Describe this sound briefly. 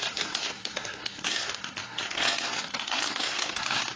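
Clear plastic bag crinkling and crackling as hands handle and press it, a dense, irregular run of crisp crackles.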